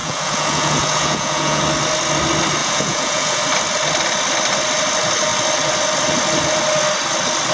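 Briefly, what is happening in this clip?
Caterpillar 3126 inline-six diesel of a Freightliner FL70 service truck running at a steady speed.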